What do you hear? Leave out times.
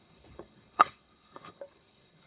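Sawn wooden planks knocking and clattering as they are lifted and set down on a pile. A few separate knocks.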